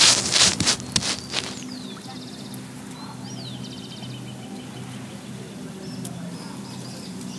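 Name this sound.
outdoor ambience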